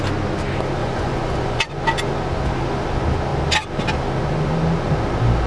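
A hydraulic floor jack being let down, its handle clinking sharply a few times, about one and a half and three and a half seconds in. Under it runs the steady low hum of the car's engine idling.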